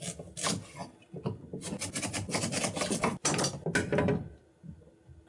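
Knife chopping raw carrots on a cutting board: a run of quick, irregular cuts, with a short pause near the end before the chopping starts again.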